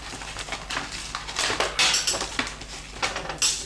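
Plastic packaging of a screwdriver set crinkling and crackling as it is handled and opened, in irregular bursts, loudest about two seconds in and again near the end.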